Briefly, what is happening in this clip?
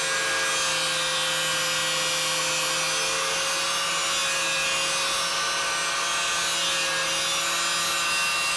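Hand-held angle grinder with a cutting disc spinning up and cutting through the thin steel blade of a weed slasher: a steady whine over the hiss of the cut.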